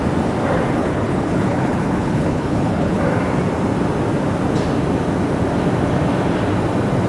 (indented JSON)
{
  "title": "Gare de Toulouse Matabiau, Boulevard Pierre Semard, Toulouse, France - Loud Buzz railway station",
  "date": "2021-04-17 10:00:00",
  "description": "Loud Buzz railway station",
  "latitude": "43.61",
  "longitude": "1.45",
  "altitude": "147",
  "timezone": "Europe/Paris"
}